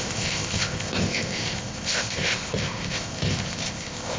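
Wooden spatula stirring and scraping orzo pasta and onions around a frying pan, the grains sizzling softly as they brown, with scattered small clicks of grains and spatula against the pan.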